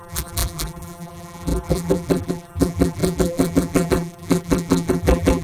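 Stiff-bristle paintbrush dabbed repeatedly onto paper with thick paint, a quick run of short taps, lighter at first and then harder from a little past a second in, about five a second. A steady low hum lies underneath.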